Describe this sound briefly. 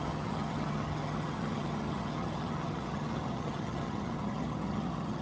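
P-51D Mustang's Packard Merlin V-12 engine running steadily in flight, a loud continuous drone.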